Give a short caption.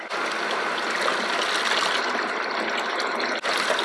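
Water streaming and splashing steadily from a sprayer over hair during a salon hair wash.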